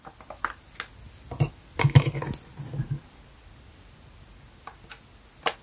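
Scattered soft clicks and taps of plastic containers being handled and soaked radish seeds being dropped into a plastic tray, busiest between about one and three seconds in.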